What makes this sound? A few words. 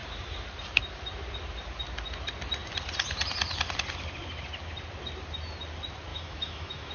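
dog footsteps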